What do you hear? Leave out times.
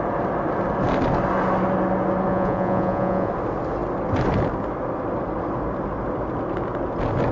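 In-cabin sound of a 1989 Mercedes 300 TE 4MATIC (S124) with its straight-six driving at town speed: steady engine and tyre noise.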